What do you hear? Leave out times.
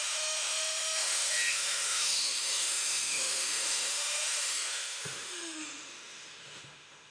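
Angle grinder with a cut-off wheel cutting through the steel tube of a tire carrier arm: a steady high hiss from the cut over the motor's whine, which dips and recovers as the wheel is loaded.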